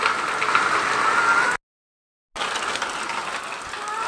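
Rain falling and water pouring off a roof: a steady hiss full of fine ticking drops. The sound cuts out completely for just under a second about halfway through.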